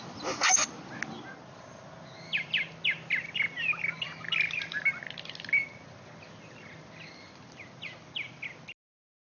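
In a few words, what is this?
grackle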